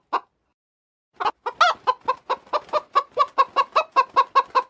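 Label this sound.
chicken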